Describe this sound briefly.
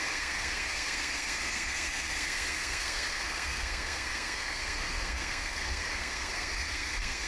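Steady rushing of whitewater rapids, with a flickering low rumble underneath.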